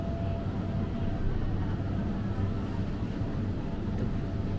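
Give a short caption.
Steady low electrical hum of a supermarket's open refrigerated display cases.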